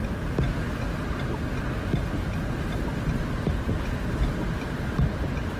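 Inside a car cabin: steady road and engine noise, with a soft low knock every second and a half or so, typical of windshield wipers at the end of each sweep.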